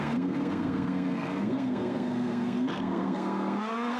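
Audi R8 V10 accelerating hard through the gears, the engine note climbing and dropping back at upshifts about one and a half and two and a half seconds in, then climbing long and high before it cuts off near the end.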